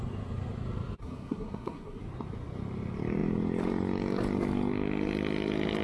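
Motorcycle engine running on the ride. About three seconds in, a louder, steady engine note comes in over the low hum.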